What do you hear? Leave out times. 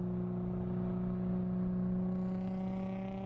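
Car engine and exhaust heard from inside a moving car.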